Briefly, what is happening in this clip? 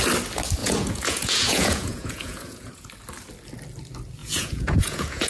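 Thick glossy slime mixed with clay being stretched, pulled apart and kneaded by hand, giving dense runs of small crackles and pops.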